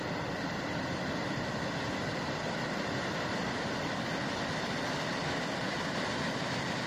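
Steady noise of heavy surf and a surge of white water rushing into the shore, growing slightly louder toward the end.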